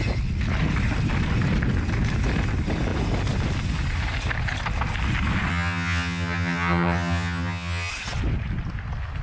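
Heavy wind buffeting on the microphone, with the tyres crunching over a rooty dirt trail and the rattle and knocks of a mountain bike, a YT Jeffsy 27.5, riding fast downhill. The wind rumble drops briefly about eight seconds in.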